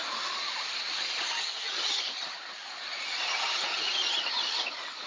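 Several radio-controlled off-road buggies racing, a steady high-pitched whine from their motors that rises and falls in pitch as they accelerate and brake.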